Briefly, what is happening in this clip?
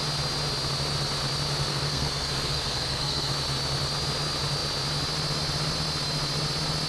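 Holy Stone U818A quadcopter's four motors and propellers whining steadily in flight, heard very loud and close from the drone's own onboard camera. The high whine holds a nearly constant pitch, over a steady low hum.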